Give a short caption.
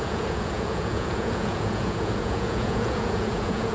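Honey bees buzzing steadily around an open hive while a brood frame is held out of the box. A few short taps sound now and then over the buzz.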